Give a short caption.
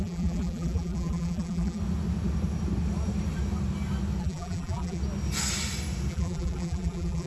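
Union Pacific diesel locomotive's engine running with a steady, heavy low rumble close by.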